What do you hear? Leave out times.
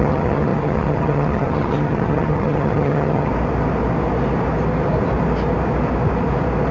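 Airbus A320 cabin noise in flight: the jet engines and rushing air make a steady, even roar, mostly low, with a faint constant hum running through it.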